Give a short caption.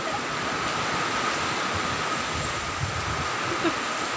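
Heavy rain and strong wind of a storm, a steady dense rushing hiss.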